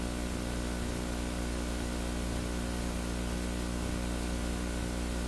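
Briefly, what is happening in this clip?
Steady electrical hum with hiss, unchanging throughout, with no pulsing heartbeat in it.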